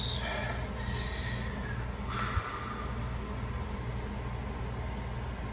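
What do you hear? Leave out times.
A steady low hum runs under everything.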